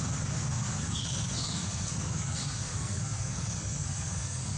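Steady outdoor background noise: a low rumble and a high hiss, with a few faint short high-pitched chirps around the middle.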